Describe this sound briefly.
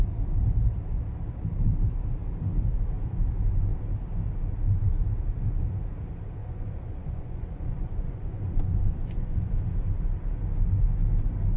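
A car driving along, heard from inside the cabin: a steady low rumble of engine and tyre noise.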